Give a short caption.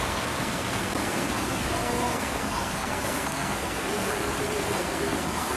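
Steady rushing background noise with faint, distant voices now and then.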